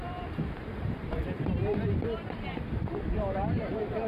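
Indistinct voices of several people talking, with a few sharp knocks in the middle, the loudest a little over two seconds in.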